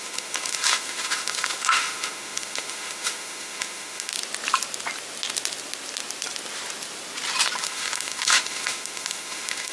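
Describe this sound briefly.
Small campfire of dry twigs and split wood crackling.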